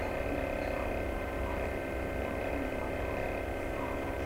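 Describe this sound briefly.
Steady background hum with several held tones and faint noise, unchanging throughout.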